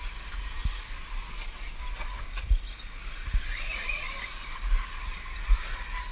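Thin whine and tyre hiss of 1/10-scale 4WD radio-controlled buggies racing on a dirt track, with a brief rising-and-falling whine about three and a half seconds in. A few short low thumps come through underneath.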